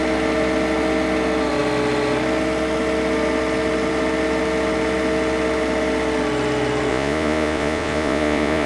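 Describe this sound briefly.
Compact tractor engine running steadily at a constant speed, its pitch shifting slightly a few times as the loader is worked.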